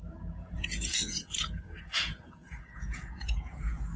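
Plastic phone parts being handled. Two sharp clicks come about a second in, then a short scrape and a few light taps, over a steady low hum.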